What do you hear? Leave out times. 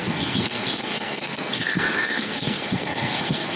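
Small crunches of footsteps on gravel and the rustle of a plastic birdseed bag.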